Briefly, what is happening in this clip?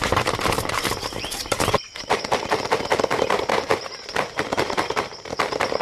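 Steel bowl pressing and tapping besan mixture flat in a steel tray.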